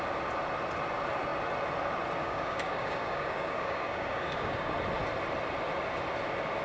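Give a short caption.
Cabin drone of a Bombardier Dash 8-Q400's Pratt & Whitney PW150A turboprops and propellers while taxiing: a steady engine and propeller hum with several held tones at an even level.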